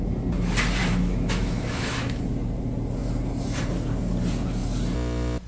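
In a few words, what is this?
rumble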